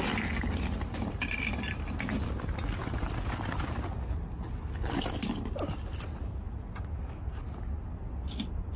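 Small scrap-metal finds (bottle caps, crushed can pieces, pull tabs) tipped out of a cloth finds pouch onto a table, clinking and rattling in a few separate bursts, with a last few clinks near the end as a hand stirs the pile.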